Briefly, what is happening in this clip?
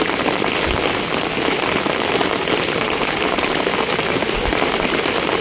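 Steady rain falling on a surface, with many separate drops ticking through an even hiss.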